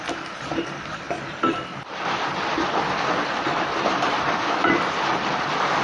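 A wooden spoon stirs flour into hot fat in a stainless steel pot, tapping and scraping against the pot in separate knocks. After about two seconds a steady hiss takes over and slowly grows louder, with one sharp knock of the spoon on the pot about five seconds in.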